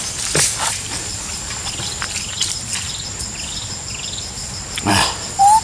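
Long-tailed macaques feeding: a short harsh grunt-like sound about five seconds in, followed at once by a brief rising squeak, over faint insect-like chirping.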